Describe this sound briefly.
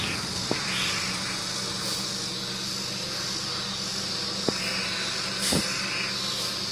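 Steady chorus of insects, such as crickets, over a low steady hum, with a few sharp knocks.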